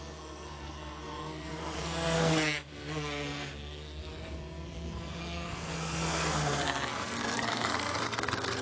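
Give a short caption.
270-class micro sprint cars' single-cylinder motorcycle engines running at high revs.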